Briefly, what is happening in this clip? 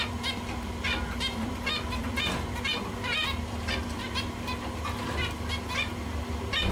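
Zebra finches calling.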